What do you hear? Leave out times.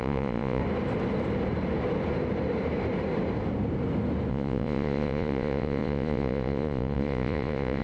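Steady running noise of an E5 series Shinkansen train, heard from inside the passenger car: an even rushing sound with a faint steady hum.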